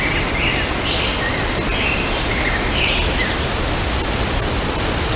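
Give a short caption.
Birds chirping.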